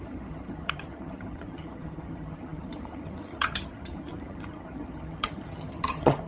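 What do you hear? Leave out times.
Scattered small clicks and taps as the parts of a Ryobi AP Power 8000 spinning reel are handled and fitted during reassembly.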